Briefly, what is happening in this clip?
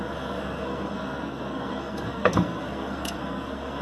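Steady whir of a box fan.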